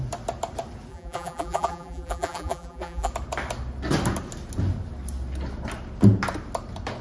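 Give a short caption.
Coffee beans being spooned from a small container into a cup: irregular sharp clicks and rattles of spoon and beans.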